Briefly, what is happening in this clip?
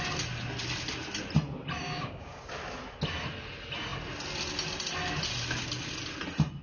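Automatic nut-tightening machine cycling.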